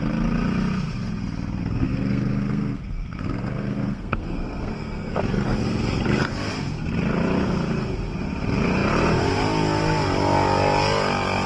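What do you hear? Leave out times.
Off-road vehicle engine revving up and easing off again and again.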